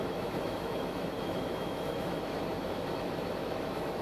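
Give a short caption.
Fire engine pump and motor running steadily at working speed, supplying the hose lines, with water spraying from the nozzles. The drone is unbroken, with a few steady hum tones over a constant hiss.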